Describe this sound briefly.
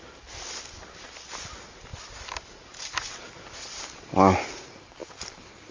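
Footsteps swishing through tall grass and leafy food-plot plants as someone walks, with repeated soft rustles.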